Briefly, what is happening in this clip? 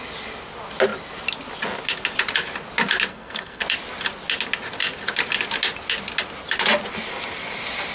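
Scattered sharp clicks and taps of hand tools and linkage parts as the shift cable is disconnected from a MerCruiser sterndrive engine's shift bracket.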